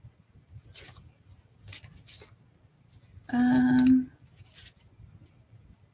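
Paper cards and craft pieces being handled, a few short rustles. About three and a half seconds in, a woman's voice gives a brief steady hum.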